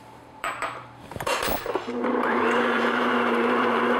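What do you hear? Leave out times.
A few knocks and clicks.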